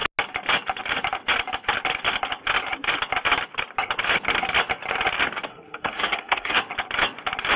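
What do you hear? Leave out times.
Sewer inspection camera's push cable being fed down a drain pipe, with irregular clicking and rattling.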